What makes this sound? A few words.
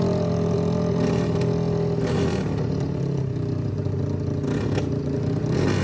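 ATV engine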